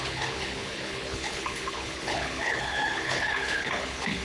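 Wooden spoon clicking and scraping against a small metal saucepan while a flour-and-water mixture is stirred into boiling sauce. About two and a half seconds in, a rooster crows in the background, one drawn-out call lasting about a second.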